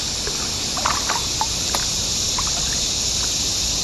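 Kayak gliding quietly on calm creek water, with small scattered drips and trickles of water, likely off the paddle, over a steady high hiss.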